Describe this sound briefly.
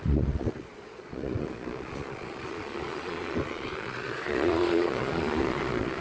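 A car driving close past.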